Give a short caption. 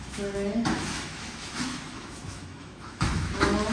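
Bodies thudding and scuffling on interlocking foam floor mats as two people wrestle.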